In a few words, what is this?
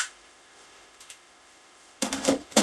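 juicer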